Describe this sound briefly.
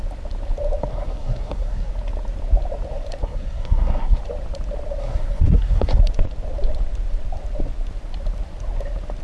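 Muffled underwater sound around an action camera held below the surface over a coral reef: water sloshing and gurgling with a steady wavering hum.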